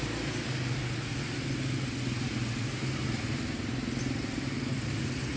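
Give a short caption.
ATV engine running under way at a fairly even speed, its pitch wavering only slightly.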